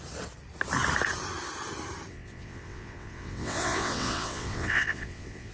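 Nylon tent fabric and down quilt rustling as someone moves inside a small tent, with the tent door's zipper being worked. The noise comes in two spells, about a second in and again around four to five seconds in, with a sharp click in the first.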